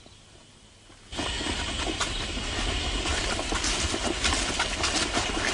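Rustling and clattering of people carrying sacks of rice along a paddy-field path, a dense run of scuffs and small knocks. It starts suddenly about one and a half seconds in and cuts off just before the end.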